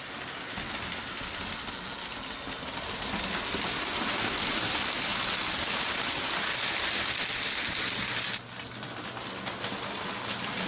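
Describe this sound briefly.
O-gauge three-rail toy trains running on the layout.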